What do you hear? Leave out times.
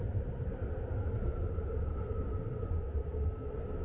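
A BART Fleet of the Future train car in motion, heard from inside the car: a loud, steady rumble of wheels on track.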